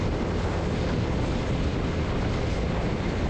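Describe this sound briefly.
Motorcycle engine running at a steady cruising speed of about 40 mph, its note held even, under steady wind rush on the camera's microphone.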